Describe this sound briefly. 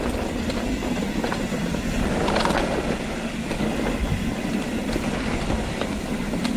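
Mountain bike riding along a single-track trail.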